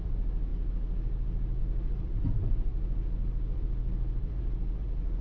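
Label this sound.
hum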